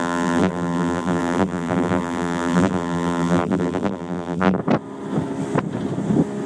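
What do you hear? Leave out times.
Outboard motor driving a small power dory under way, running steadily, with wind on the microphone.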